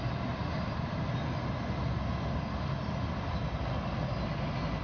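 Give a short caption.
Trailer-on-flatcar freight train rolling steadily past on the rails, an even rumble of wheels and cars with no breaks.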